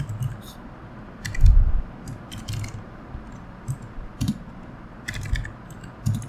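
Typing on a computer keyboard: irregular, scattered keystroke clicks, with a louder low thump about one and a half seconds in.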